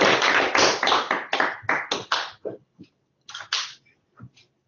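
Applause from a small group, loud and dense at first, thinning out about two and a half seconds in to a few last scattered claps.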